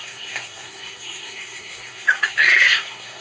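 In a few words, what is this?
quail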